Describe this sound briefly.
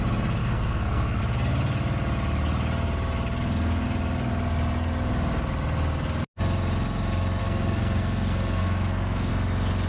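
Motorised outrigger fishing boat's engine running steadily under way, a constant low hum.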